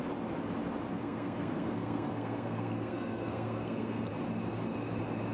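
R46 subway train running past the platform: a loud, steady rumble of wheels on rails and motors, with a faint high whine coming in about halfway through.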